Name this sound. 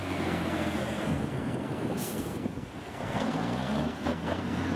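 semi truck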